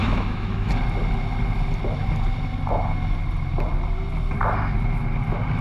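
Adventure motorcycle being ridden at speed: a steady low engine drone with road noise and a few brief higher-pitched surges.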